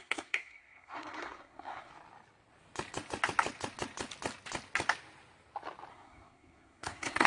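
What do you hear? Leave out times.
Paintball markers firing: one single shot.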